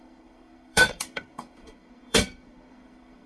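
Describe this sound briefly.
Hammer blows on the anvil of a steel bench vise, striking a 3D-printed recycled-PET test part in an impact test of its strength.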